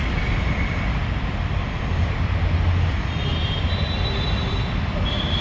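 Outdoor background with a steady low rumble, with a few faint high-pitched chirps about halfway through and again near the end.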